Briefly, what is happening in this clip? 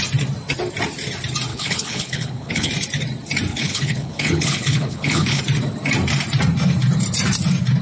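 High-speed cold-forging machine (bolt and nut former) running: a steady low machine hum under rapid, irregular metallic clacking from the forming strokes and parts.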